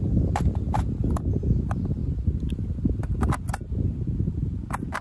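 Wind buffeting the microphone with a steady rumble, over a series of sharp plastic clicks and taps as AA batteries are handled and pressed into a toy's battery compartment, the clicks coming in small clusters, the last a quick run of three or four.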